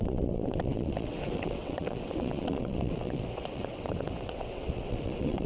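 Heavy wind-driven rain pouring down in a severe storm with strong gusting wind, a loud steady rush dotted with sharp raindrop ticks.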